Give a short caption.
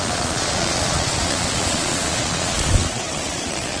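Steady rushing of a waterfall about 100 metres high.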